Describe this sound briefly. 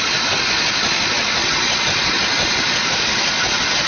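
Ford Ranger 4.0 V6 turning over on its starter motor without starting, with the fuel pump relay unplugged, to pump old oil through the engine. The engine runs steadily.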